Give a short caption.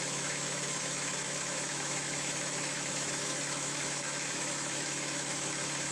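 US Vacuum RP-150K single-stage rotary piston vacuum pump and its electric drive motor running steadily, an even mechanical hum with no change in speed.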